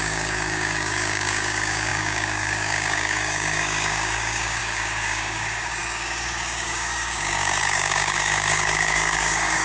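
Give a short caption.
1962 Massey Ferguson 35 tractor engine running steadily under load, pulling a tine cultivator through tilled soil.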